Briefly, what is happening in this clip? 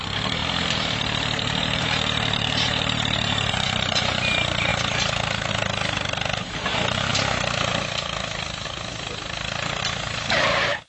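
Miniature model tractor running steadily with an even, engine-like drone as it tows a grader blade through sand.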